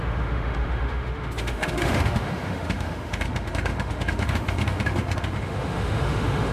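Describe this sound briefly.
Beechcraft Bonanza piston engines idling on the ramp, a steady low drone.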